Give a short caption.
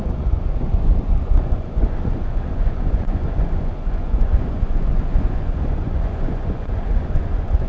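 Yamaha Tracer 9 GT's three-cylinder engine running at road speed, its pitch rising and falling slightly, under a steady low rumble of wind on the microphone.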